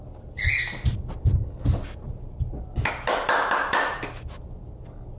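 Mouth noises of children eating gummy candy: slurping, sucking and chewing, with scattered clicks. Several low knocks in the first half and a longer rustle about three and a half seconds in come from movement close to the microphone.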